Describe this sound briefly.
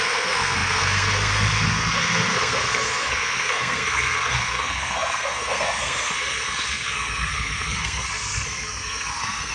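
A light truck's engine hums as it pulls around the hairpin and fades away, over a steady outdoor hiss.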